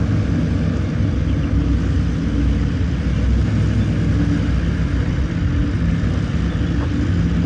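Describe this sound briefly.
Toyota LandCruiser 79 Series engine running at low revs as the truck crawls over a rocky dirt track, its low rumble rising and falling with the throttle.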